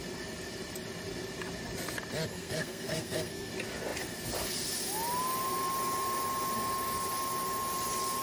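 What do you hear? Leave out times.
Steam spotting gun of a stain-removal spotting machine blowing steam onto a silk scarf: a steady rushing noise over a constant machine hum.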